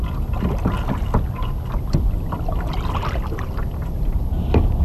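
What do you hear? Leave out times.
Steady wind rumble on the microphone aboard a small kayak on open water, with scattered light knocks and clicks from the hull and the fishing rod and reel.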